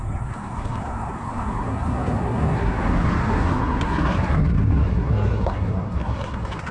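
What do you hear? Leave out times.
River water splashing and trickling in many small irregular drips and splashes.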